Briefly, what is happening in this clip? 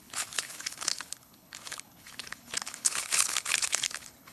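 Plastic food packaging crinkling and rustling as it is handled, in irregular bursts with sharp crackles.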